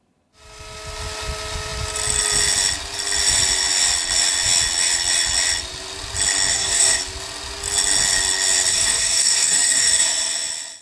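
Angle grinder running with a steady whine, grinding a zinc-plated steel hex nut on its abrasive disc. A rasping, hissing grind comes and goes as the nut is pressed on and eased off a few times. The sound cuts in about half a second in and stops suddenly near the end.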